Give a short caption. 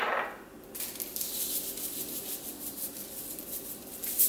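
Seasoning a salad.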